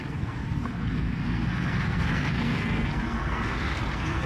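Road traffic passing close by, a steady rumble and hiss that swells as a vehicle goes past between about two and three seconds in.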